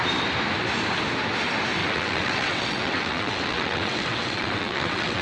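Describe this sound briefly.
Freight train of covered wagons rolling through a station: a steady, loud noise of wheels running on the rails.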